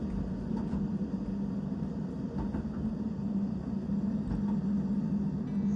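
Steady running noise of a train heard from inside the carriage, a low hum under rumble with a few faint clicks. A thin high tone comes in near the end.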